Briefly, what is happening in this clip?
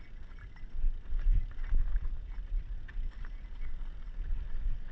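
Mountain bike riding fast down a dirt trail: steady wind buffeting and tyre rumble.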